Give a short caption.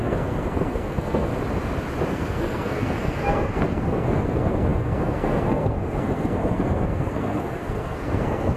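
Steady wind buffeting on the microphone of a motorcycle riding at about 35 km/h, a heavy rumbling noise that covers any engine sound.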